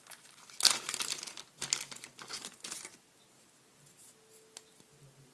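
Thin plastic bag crinkling and rustling as it is opened and a fingerboard deck is pulled out of it, in quick crackly bursts that stop about two and a half seconds in.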